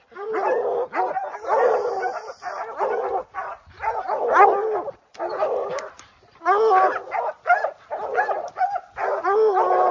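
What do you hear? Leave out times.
Bear hounds baying and barking almost without pause, calls following one another and overlapping, typical of hounds baying at a treed bear.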